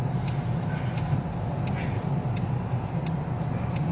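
Car cabin noise while driving: a steady low road-and-engine rumble, with a regular light ticking about three times a second over it.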